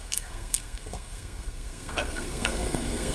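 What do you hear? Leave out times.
Small metal tools clicking and clinking against an old wrench clamped in a cast-iron bench vise as a socket and nut driver are set against its handle pin.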